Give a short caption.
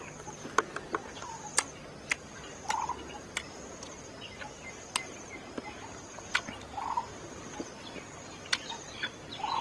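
Wet, sharp clicks and smacks of a person chewing raw honeycomb, coming irregularly.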